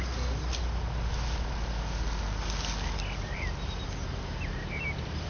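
Outdoor ambience: a steady low rumble with a few short bird chirps scattered through it.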